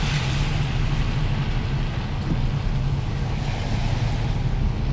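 Car driving slowly: a steady low engine hum under tyre and road noise.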